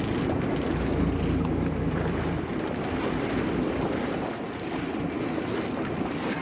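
Sport-fishing boat's engine running steadily, its low hum easing off about two and a half seconds in, under a steady rushing noise of wind and water.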